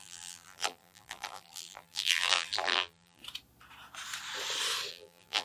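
Paper pages of a picture book being turned and handled, rustling and scraping, with the strongest swish about halfway and a longer, softer rustle a little later, plus a few light taps.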